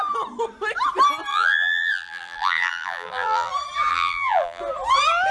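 Several women shrieking and laughing in high, sliding voices, the shrieks overlapping.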